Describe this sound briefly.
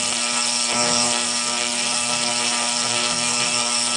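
AC TIG welding arc on aluminum plate: a steady electric buzz over a bright high hiss.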